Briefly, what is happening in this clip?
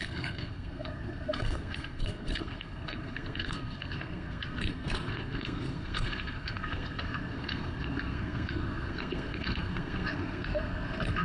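Steady wind and road noise from a bicycle ride.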